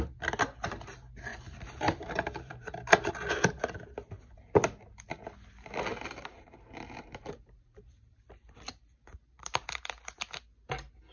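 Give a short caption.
Wrapping on a Yu-Gi-Oh! booster box being torn and crinkled by hand.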